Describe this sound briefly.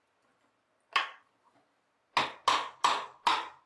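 A round mallet knocking a dovetailed drawer joint together for a rough dry fit: one blow.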